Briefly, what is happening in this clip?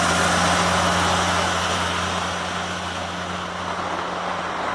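Road traffic: vehicles passing one after another, each rising to a swell of noise and fading away.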